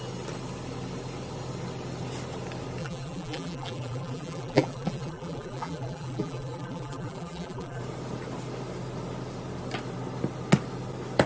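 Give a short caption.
Steady machine hum from kitchen equipment.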